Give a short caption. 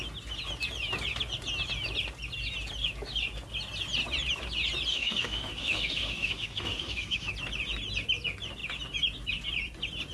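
A brood of young chicks peeping nonstop, many short high cheeps overlapping into a dense chorus.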